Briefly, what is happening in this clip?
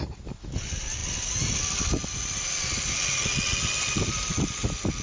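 RC crawler on rubber track units, its small electric motor and gearbox whining steadily as it climbs.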